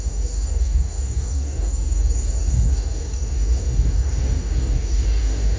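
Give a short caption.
Steady chorus of insects chirring over a low, steady rumble.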